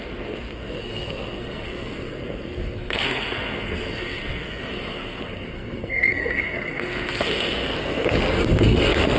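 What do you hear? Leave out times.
Ice hockey play heard from a player-worn camera on the ice: skate blades scraping and stick and puck knocks.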